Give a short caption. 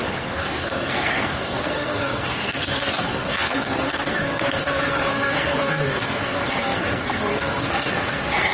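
Steady high-pitched drone of forest insects.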